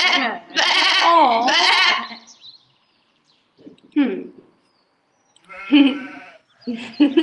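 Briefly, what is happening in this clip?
Goat bleating: about four long, wavering bleats in quick succession, the last one warbling strongly. A short falling sound follows after a pause.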